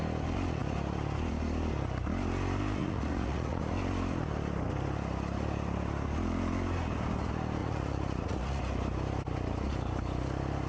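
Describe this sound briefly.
Race ATV's engine running hard along a dirt trail, its revs rising and falling again and again with the throttle.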